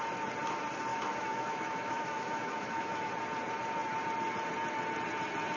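Automatic V-fold facial tissue and towel paper folding machine running at steady production speed: a continuous rapid, even mechanical clatter from its rollers and folding gear, with a steady whine under it.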